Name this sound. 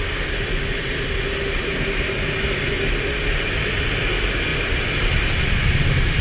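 airflow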